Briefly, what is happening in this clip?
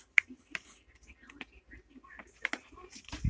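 Irregular crinkling and rustling handling noises in a small room.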